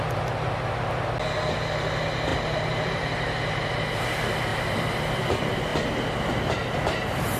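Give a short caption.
Kitakami Line diesel railcar running, with a steady engine drone and wheels clicking over the rail joints.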